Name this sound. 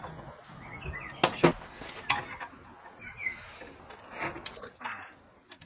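power tool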